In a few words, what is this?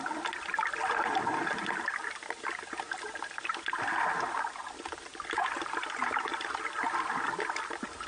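water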